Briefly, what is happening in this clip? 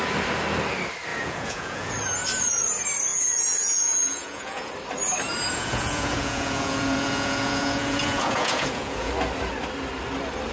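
Isuzu side-loader garbage truck at work: its diesel engine revs up and down while the hydraulic arm cycles. There are two sharp air-brake hisses and a few knocks from the arm and bin.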